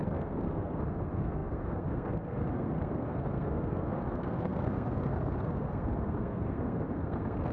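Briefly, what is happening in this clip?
Steady wind rumble on the microphone of a camera moving along a road, unbroken and even.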